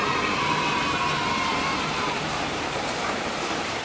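CC201 diesel locomotive of the Logawa train sounding its horn as it comes through at speed, the pitch sliding slightly lower before the horn fades about two seconds in, over the steady rumble of the train passing.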